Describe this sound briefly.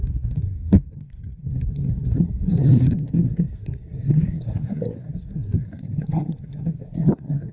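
Muffled underwater churning and bubbling around a submerged camera.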